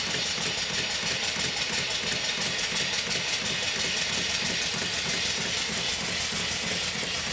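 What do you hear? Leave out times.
Homemade vertical single-cylinder steam engine running on live steam while driving an alternator, its exhaust puffing in a fast, even beat over a steady hiss of escaping steam.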